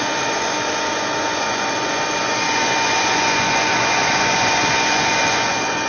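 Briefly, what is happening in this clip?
Craft heat tool (embossing heat gun) blowing steadily with a motor whine, melting embossing powder on a paper tag.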